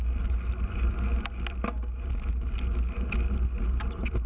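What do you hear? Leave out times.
Mountain bike riding fast down a dirt trail, heard from a camera on the moving rider: heavy wind rumble on the microphone, with the rattle and many sharp knocks of the bike over the rough ground.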